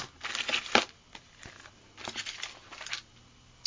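Plastic packaging of craft embellishment packs crinkling and rustling in irregular bursts as they are handled, with a few sharp clicks.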